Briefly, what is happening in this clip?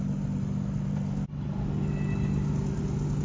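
Steady low mechanical hum at an even pitch, like an idling engine.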